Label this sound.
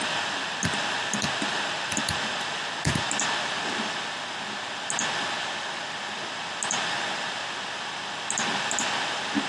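computer mouse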